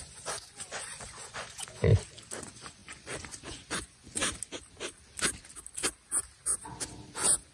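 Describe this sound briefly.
Piglets rooting in wet mud close to the microphone: a steady run of small, wet clicks and snuffles.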